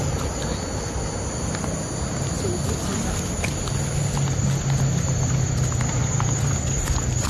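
Insects shrilling steadily as a thin, high, continuous drone, with a low steady rumble underneath and a few faint ticks.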